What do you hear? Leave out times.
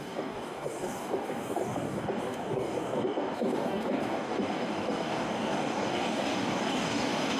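Transport for Wales Class 150 Sprinter diesel multiple unit running into the platform, its rumble growing louder as it draws alongside.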